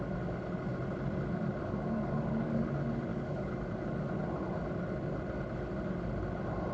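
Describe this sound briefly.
Steady mechanical hum with a low rumble, unchanging throughout.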